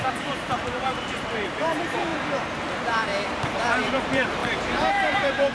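Players shouting and calling to each other on a mini-football pitch, the calls coming thicker in the second half, with occasional dull thuds of the ball being kicked.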